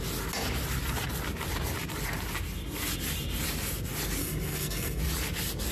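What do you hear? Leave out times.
A plastic carry bag rubbed briskly back and forth over the inside of a ceramic wash basin, a fast run of scrubbing strokes.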